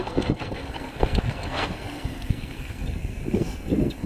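Mountain bike riding over a rough dirt trail: tyres on dirt and roots with the bike rattling in many short knocks, over a steady low rumble of wind on the microphone.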